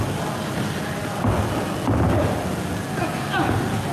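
Boxing gloves landing punches in sparring: a sharp smack about one and a half seconds in, then a louder flurry of hits around two seconds, over a steady low hum. A short voiced sound, a grunt or exhale, comes near the end.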